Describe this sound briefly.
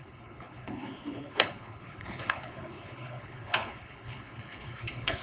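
Metal tongs and a ladle clinking and scraping against a metal cooking pot full of cooked tomatoes, a few sharp clicks spread out.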